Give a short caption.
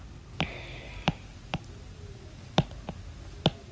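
Stylus tip tapping on a tablet's glass screen while handwriting, about nine sharp, irregular taps.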